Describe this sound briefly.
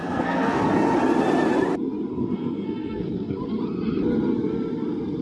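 Steel roller coaster train rumbling steadily along its track as it passes.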